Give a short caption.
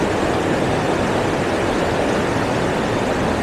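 Mountain river rapids rushing: a steady, even roar of fast water over boulders.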